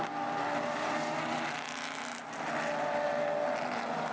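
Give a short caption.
Several GT race car engines running at once, revving with pitches that rise and fall as the cars accelerate and pass.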